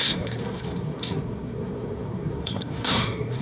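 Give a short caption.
Small hammer striking a steel design stamp into sheet silver on a steel bench block.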